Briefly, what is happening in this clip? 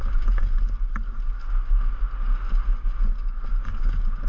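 Wind buffeting the microphone of a helmet-mounted camera during a fast downhill mountain bike descent, a loud, steady rumble, with scattered sharp knocks and rattles from the bike going over rough ground.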